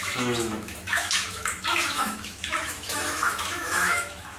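Water splashing and sloshing in a plastic basin as hands wash a baby monkey, with irregular small splashes.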